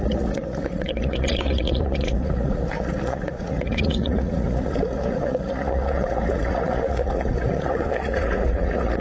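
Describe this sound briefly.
Muffled underwater sound picked up by a submerged action camera, with water gurgling and a steady hum throughout.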